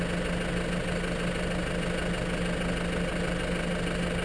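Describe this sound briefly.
Snow plough's engine idling steadily, heard from inside its cab.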